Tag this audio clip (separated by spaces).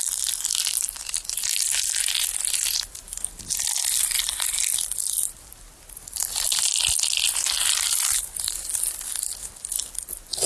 Foley Gross Slosh Squish Wet